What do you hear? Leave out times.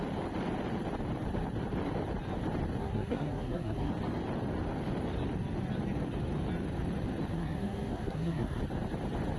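Steady wind rush over the microphone from a moving vehicle, with engine and tyre-on-road noise underneath, holding an even level throughout.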